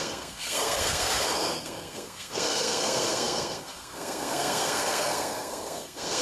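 A woman breathing deeply and audibly while holding a yoga pose. There are about four long, unpitched breaths, each lasting a second or two, with short pauses between them.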